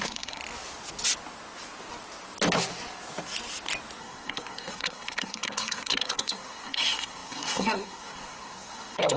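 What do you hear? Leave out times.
Irregular knocks, clicks and rattles of hands handling an antique hand-crank sewing machine and its wooden case.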